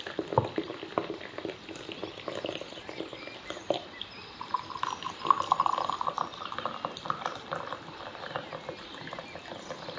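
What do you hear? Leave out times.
Black tea poured from a glass teapot into two glass Turkish tea glasses.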